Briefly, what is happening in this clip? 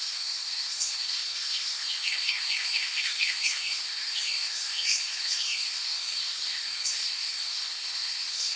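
Nature ambience: a steady high-pitched insect drone, with short rapid trills and high chirps coming and going over it.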